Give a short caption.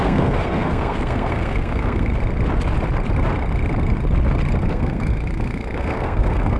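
Vehicle driving fast over a sandy track: steady engine and rolling noise with wind rushing over the microphone.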